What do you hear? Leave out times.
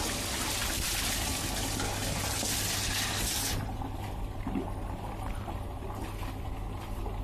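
Tap water running steadily into a plastic tub, with occasional short splashes and knocks as water is poured from a mug over a wet dog.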